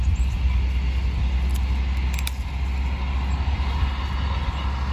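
Wind rumbling on the microphone, a steady low buffeting, with a few faint clicks and rustles about two seconds in as an apple is twisted off its branch among the leaves.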